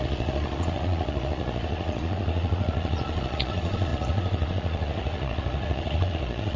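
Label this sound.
motor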